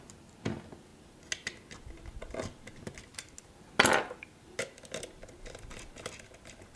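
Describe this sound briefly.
Small hand-assembly sounds: a screwdriver driving a small machine screw into a nut on plastic brackets and parts being handled. Scattered light clicks.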